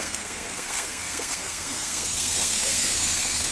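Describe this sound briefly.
Steady rushing and splashing of floodwater on a flooded road.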